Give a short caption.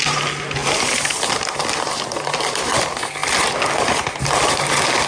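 White paper wrapping of a takeaway fish and chips parcel crinkling and rustling as it is unfolded and pulled open by hand, on and off with a couple of short pauses.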